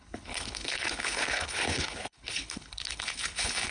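A hand squeezing and crumbling chunks of dried cornstarch: a dense, crunchy crackle of many small snaps, broken twice by a brief silent gap, just after the start and a little past two seconds in.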